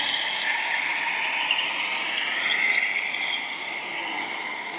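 Electric drive and gearbox of a radio-controlled model tractor running under load as it tows a trailer through dirt, a mechanical whine that rises and falls in pitch.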